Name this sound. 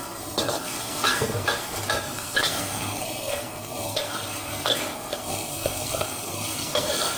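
wok stir-frying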